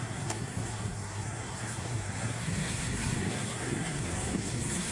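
Tornado wind rushing around and buffeting a car, heard from inside the cabin as a steady noise that grows a little louder near the end. One faint click comes about half a second in.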